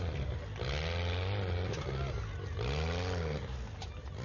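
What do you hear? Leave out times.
Modified Suzuki Jimny off-road 4x4's engine revving up and dropping back again and again as it crawls over loose boulders.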